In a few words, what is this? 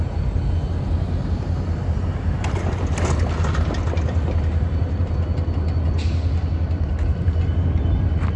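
rumble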